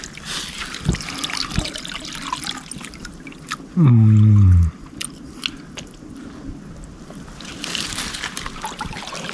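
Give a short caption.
Water sloshing and dripping as a man moves through a shallow forest pond, with scattered knocks and a short, loud sound falling in pitch late on.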